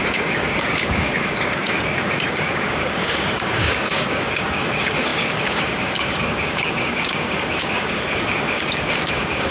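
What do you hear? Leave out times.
Eating by hand from steel plates: scattered small clicks and crackles of fingers picking at food and tearing paratha, with chewing, over a steady background hiss.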